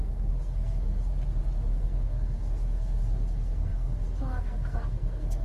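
Steady low rumble of a car idling, heard from inside its cabin, with a brief sung or spoken voice sound about four seconds in.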